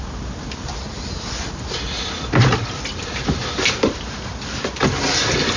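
A foam air filter being submerged and squeezed by hand in a plastic bucket of mineral turpentine: faint liquid sloshing with a few short clunks against the bucket, the loudest about two and a half seconds in.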